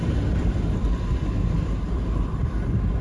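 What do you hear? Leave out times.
Wind buffeting the phone's microphone, a steady low rumble throughout.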